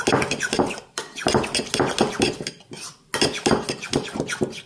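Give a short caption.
Salad dressing being stirred in a bowl with a metal utensil: rapid clinking strokes against the bowl, in a few runs broken by short pauses.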